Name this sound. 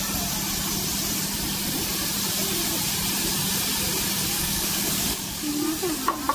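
sizzling food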